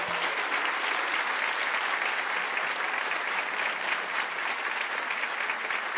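Live audience applauding steadily.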